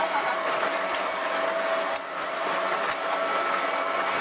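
Small motorboat running at speed, heard from inside its cabin: a steady rush of engine, wind and water against the hull, with a faint steady whine. A single sharp click about two seconds in.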